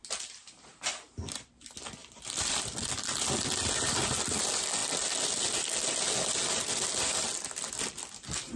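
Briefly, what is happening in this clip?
Packaging being crinkled and torn by hand while a set of coasters is unwrapped.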